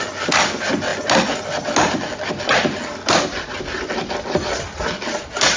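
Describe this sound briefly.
Irregular hammer blows on concrete foundation wall forms.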